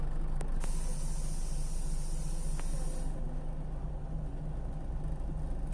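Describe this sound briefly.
Inside a Scania CL94UB city bus: the diesel engine runs with a steady low hum.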